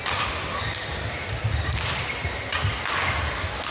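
Badminton rackets striking a shuttlecock back and forth in a rally: sharp hits about once a second, over the low rumble of a large hall.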